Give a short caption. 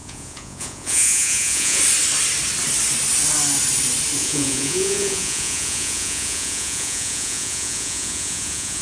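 Air hissing out of a 225/35ZR20 low-profile tire through its valve stem as the tire is deflated.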